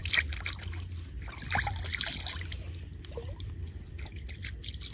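Water trickling and dripping at the side of a wooden boat, with scattered small splashes and light clicks.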